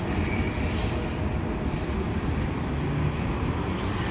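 Steady low rumble of a freight train moving away down the line. A road vehicle's engine hum comes in near the end.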